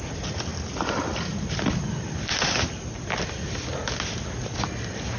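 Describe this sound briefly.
Steady, high-pitched drone of insects calling in the woods.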